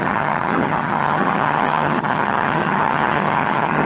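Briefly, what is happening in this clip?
Steam locomotive running: a steady rushing rumble with an irregular low beat.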